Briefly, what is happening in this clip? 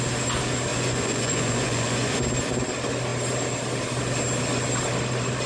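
Dental mask production line running.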